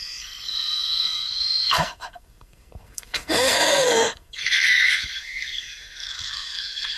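A woman's exaggerated, high-pitched mock wailing, in three drawn-out bouts: a long squeaky whine, a shorter cry about three seconds in that slides down in pitch, then a wavering one to the end.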